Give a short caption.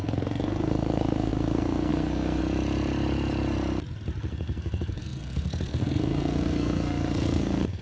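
Quad bike (ATV) engines running.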